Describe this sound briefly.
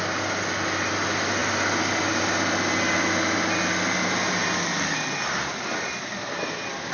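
Motor grader's diesel engine running as the machine reverses.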